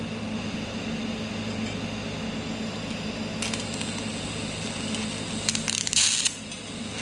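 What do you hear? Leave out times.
Scratch-start DC TIG welding at 95 amps on a Vulcan OmniPro 220: a steady arc over the welder's hum.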